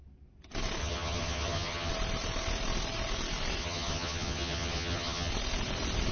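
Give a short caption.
DeWalt DCF897 3/4-inch brushless cordless impact wrench hammering on a wheel-hub bolt.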